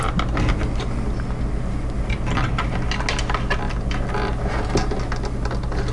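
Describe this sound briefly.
Scattered light clicks and taps from hands handling an opened computer power supply's metal case and wiring, over a steady low hum.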